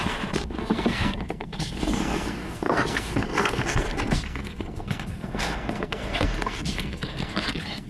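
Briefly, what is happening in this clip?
Styrofoam packing case sliding and scraping against the inside of a cardboard box as it is pulled out, with the box flaps rustling and knocks from handling.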